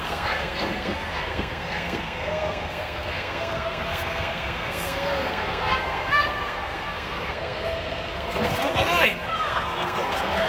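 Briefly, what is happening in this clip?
Players and spectators calling out and talking across a youth soccer game inside an air-supported dome.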